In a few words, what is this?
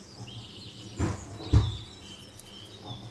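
bird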